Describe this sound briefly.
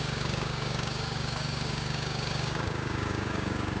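RURIS 731K ACC power tiller engine running steadily under load while pulling a plow through the soil.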